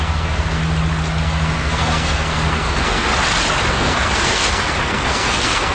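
Shallow creek water rushing and rippling over rocks in a riffle, a steady rushing noise with a low rumble underneath.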